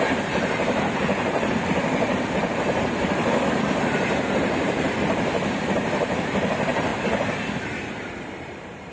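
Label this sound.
train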